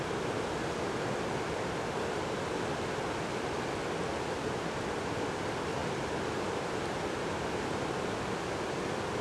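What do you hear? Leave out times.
A creek in flash flood, swollen far past its banks, rushing past fast in a steady, unbroken rush of water.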